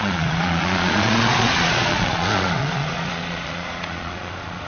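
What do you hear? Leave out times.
Porsche 911's air-cooled flat-six launched hard from a standing start.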